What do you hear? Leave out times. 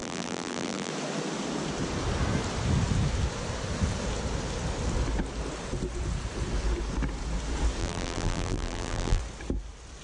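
Wind gusting across the microphone.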